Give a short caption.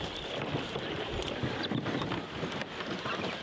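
Wooden cedar strip canoe being dragged up a riverbank over leafy ground plants, its hull rustling and scraping through the vegetation with many small crackles and snaps.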